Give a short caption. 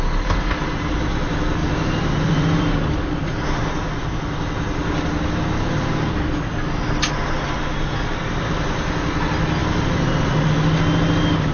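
Tanker truck's engine running, heard from inside the cab.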